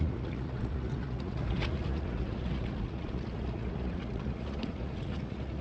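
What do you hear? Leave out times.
Outboard motor running steadily at slow trolling speed, a low even hum, with water and wind noise on the microphone.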